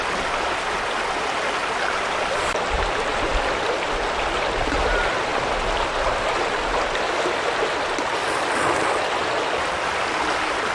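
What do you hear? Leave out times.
A shallow stream running over a stony bed: a steady rush of water.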